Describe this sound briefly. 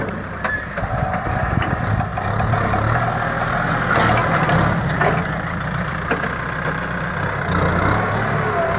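Kubota M6040SU tractor's diesel engine running steadily while pulling a disc plough through dry soil, with scattered knocks.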